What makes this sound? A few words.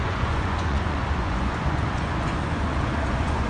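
street ambience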